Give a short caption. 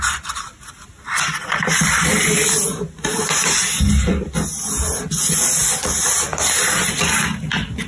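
Origami paper being handled, folded and creased by hand on a tabletop: irregular rustling, sliding and scraping of the paper.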